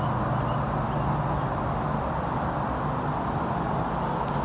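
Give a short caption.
Steady low drone of a distant engine or motor.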